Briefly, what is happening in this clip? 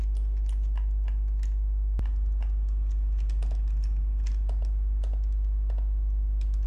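Irregular, scattered clicks of a computer keyboard and mouse, over a steady low hum.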